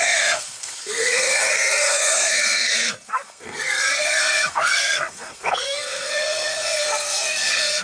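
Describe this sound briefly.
Feral hog squealing over and over while caught and held by a Dogo Argentino catch dog.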